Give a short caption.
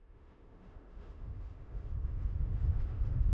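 Wind rushing over the microphone with tyres rolling on gravel as a bicycle descends a dirt track at speed.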